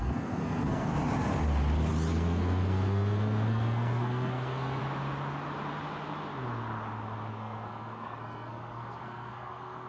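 2020 BMW 118i's 1.5-litre turbo three-cylinder accelerating past, loudest about one and a half seconds in as it goes by. Its note then climbs as it pulls away, drops sharply at a gearshift about six and a half seconds in, and climbs again while fading into the distance.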